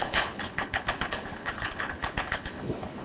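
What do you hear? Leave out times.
Small screws being driven by hand with a screwdriver to fix metal angle brackets onto a precision triangle: a run of faint, irregular metal clicks and ticks, with a few louder knocks.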